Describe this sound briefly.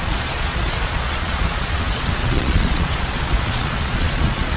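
Steady heavy rain falling, with thunder rumbling low underneath several times.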